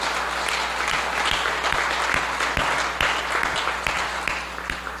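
A man clapping his hands in a steady beat, a little over two claps a second, about a dozen claps in all, over a faint even background noise that fades near the end.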